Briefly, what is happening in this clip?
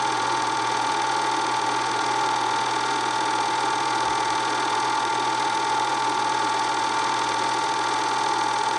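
Film projector running: a steady mechanical whir with a constant high-pitched tone.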